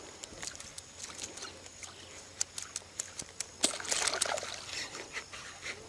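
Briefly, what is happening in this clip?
Surface fishing lure being twitched across calm water, giving small intermittent splashes and sloshes.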